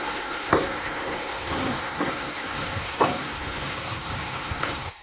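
Chopped tomatoes and onion sizzling in hot oil in a kadai, stirred with a spatula that knocks against the pan about five times. The sizzle cuts off suddenly a little after four and a half seconds in.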